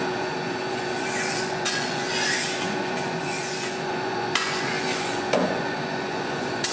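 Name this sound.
cheese vat paddle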